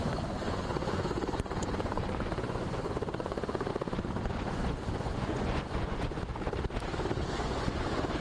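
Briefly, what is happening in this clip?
Military helicopter lifting off and climbing away, its rotor and turbine noise loud and steady throughout.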